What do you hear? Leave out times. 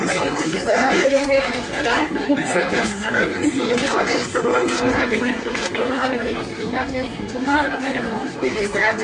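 Several people talking at once: overlapping conversational chatter with no single voice standing out.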